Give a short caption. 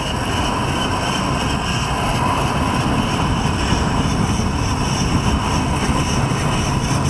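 Wind rushing over a GoPro microphone while the rider's zip-line trolley runs along the steel cable at speed: a steady roar with a thin high whine over it.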